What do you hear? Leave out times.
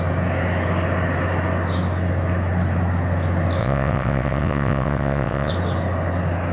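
Small birds chirping.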